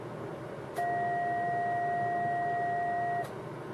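Two-tone test signal from a K3 transceiver, keyed to drive a linear amplifier: a lower and a higher steady tone sound together for about two and a half seconds, starting about a second in and beginning and ending with a click, over steady background noise.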